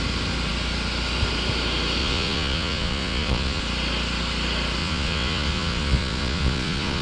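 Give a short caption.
Pressure washer running.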